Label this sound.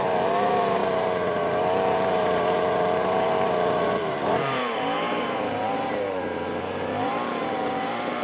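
chainsaw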